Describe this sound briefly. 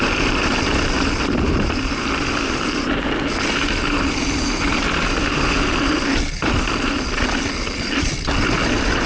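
Mountain bike running down a dirt bike-park trail, picked up by a GoPro: a steady rush of tyre and wind noise with scattered knocks and rattles over bumps.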